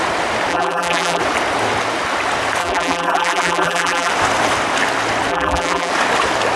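Shallow river water rushing steadily over a rocky riffle, with a few faint clicks about half a second in and near two and a half seconds in.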